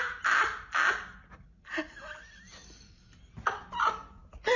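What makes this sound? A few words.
laughter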